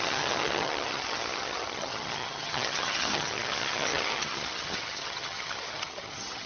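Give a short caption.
Small waves washing onto a pebble beach.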